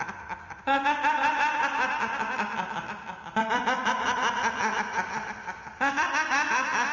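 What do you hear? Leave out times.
Kuntilanak ghost laugh: a woman's high-pitched, wavering cackle.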